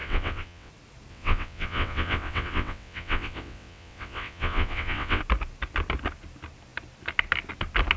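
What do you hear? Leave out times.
Typing on a computer keyboard.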